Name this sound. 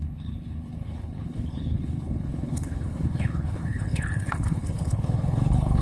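vehicle engine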